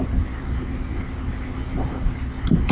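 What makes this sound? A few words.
mouse click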